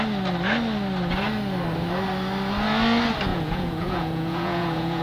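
Corsa kit car's Bill Falconer Engineering rally engine running hard, heard from inside the cabin. Its note rises and falls several times, then drops about three seconds in and holds steady.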